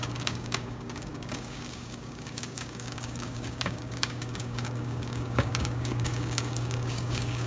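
Eggs frying in a nonstick pan, sizzling with scattered small crackles and pops over a steady low hum.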